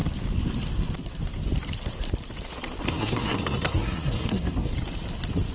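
Wind buffeting the microphone while an Orbea Rallon enduro mountain bike rolls fast down a rough grassy moorland track, its tyres rumbling over the ground with frequent knocks and rattles from the bike.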